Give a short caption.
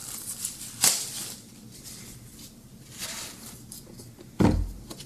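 Folded card game board being handled and unfolded.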